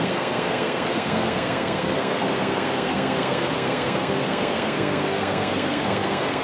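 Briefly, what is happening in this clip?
Steady rushing of a river flowing close by, even and unbroken.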